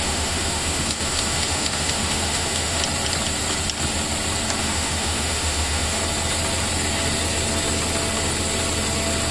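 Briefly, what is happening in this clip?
Metal lathe running steadily with a low motor hum while a twist drill in the tailstock bores into the spinning wooden end of a pool cue, drilling the hole for a joint pin.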